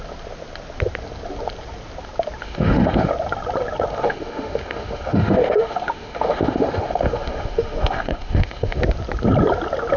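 Water heard through a submerged camera: muffled gurgling and sloshing that swells in irregular surges every few seconds, with scattered sharp clicks.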